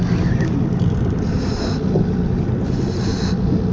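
Boat at sea: a low steady motor hum under wind and water noise, with a brief hissing swish three times.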